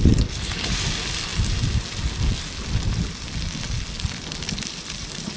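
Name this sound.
frying fish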